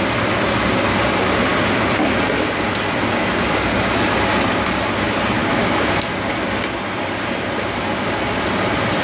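Steady rushing kitchen noise, with a few faint clicks and scrapes of a spatula scraping thick sauce out of a plastic measuring jug into a pot.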